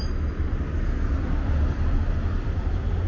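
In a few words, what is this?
tram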